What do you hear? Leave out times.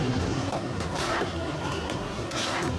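Steel plates scraping and clinking against a large flat tawa griddle as a big batch of tawa pulao rice is scooped, tossed and mixed, with a few sharp metal scrapes over a steady low rumble.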